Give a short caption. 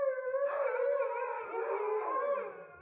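Several Alaskan malamutes howling. A few long wavering howls come first.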